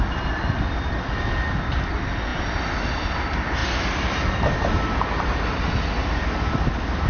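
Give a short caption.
Diesel freight locomotives moving through a rail yard: a steady engine rumble with rolling noise and wind on the microphone.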